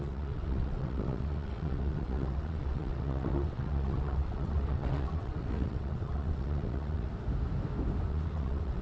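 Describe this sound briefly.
Taiwan Railway EMU900 electric multiple unit running at speed, heard from inside the car: a steady rumble of wheels on rail, with a few faint clicks.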